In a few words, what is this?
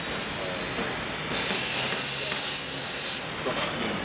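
hiss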